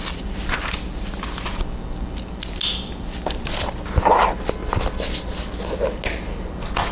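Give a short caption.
Handling noise from a notebook and pen: scattered clicks and paper rustles.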